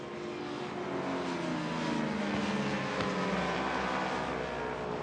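Several superbikes racing past at full throttle, their engine notes overlapping and sliding in pitch as they pass. The sound grows louder over the first two seconds, then holds steady.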